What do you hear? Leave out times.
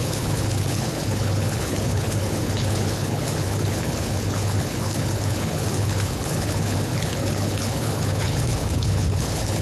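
Seafood paella cooking in its pan on the stove: a steady sizzle with scattered small crackles, over a low steady hum.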